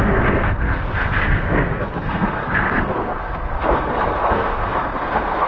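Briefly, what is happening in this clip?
Wind buffeting the microphone over rushing water while foiling on a board.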